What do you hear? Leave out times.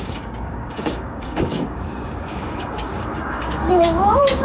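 A child's voice making a couple of indistinct drawn-out calls.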